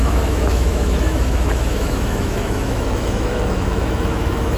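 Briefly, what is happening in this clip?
Hankyu 6000 series electric train standing at the platform.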